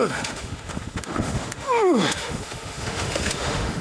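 Frozen snow being cleared off a car's hood and the hood raised: crunching and knocking, with two short falling creaks about two seconds apart.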